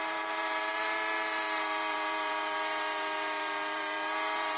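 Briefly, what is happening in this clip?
Paramotor engine and propeller running under power in flight, a steady loud drone whose pitch drifts slightly up and down.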